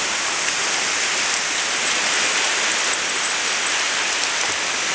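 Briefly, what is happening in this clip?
Small waves washing onto a sandy shore, a steady rushing noise that keeps an even level throughout.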